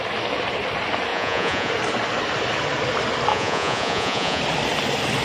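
Steady rushing of a mountain river flowing over rocks, with one faint tick about two-thirds of the way through.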